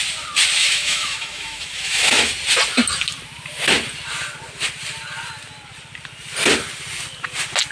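Bundles of paddy being slammed against a wooden plank to thresh out the grain: a sharp strike every one to three seconds, about five in all, with straw rustling between.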